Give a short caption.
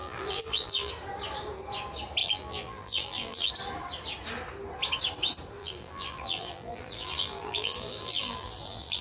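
Small caged songbirds chirping.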